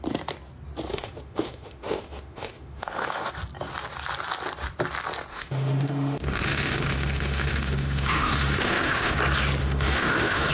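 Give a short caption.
Hands squeezing, pressing and kneading slime, making a run of short sticky clicks and pops.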